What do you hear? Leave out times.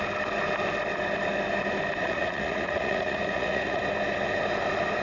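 Helicopter cabin noise on an open-door flight: steady turbine whine and rotor drone with wind rush.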